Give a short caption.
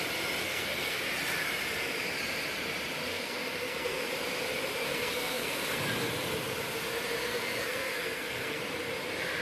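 Electric go-karts racing on an indoor track: a steady hum of motors and tyres, with faint high motor whines rising and falling as karts pass.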